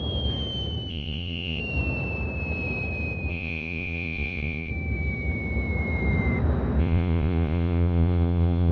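Film soundtrack: a high tone glides slowly down in pitch over a steady low rumble. The tone stops about six seconds in, while the rumble grows a little louder.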